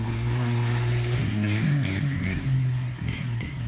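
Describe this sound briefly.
Small dirt bike engine running as it is ridden around, the pitch rising and falling with the throttle.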